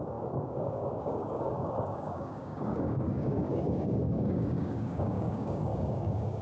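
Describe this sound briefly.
Strong wind buffeting a microphone: a dense, gusting rumble.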